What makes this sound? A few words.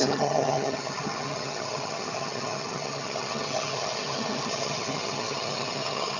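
vacuum cleaner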